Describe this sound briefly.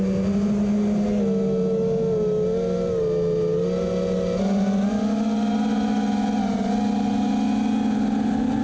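FPV racing quadcopter's brushless motors and propellers whining loud and close, heard from on board.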